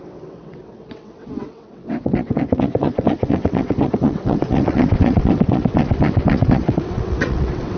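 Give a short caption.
Honeybees buzzing at an open hive while a bee smoker puffs smoke over the frames.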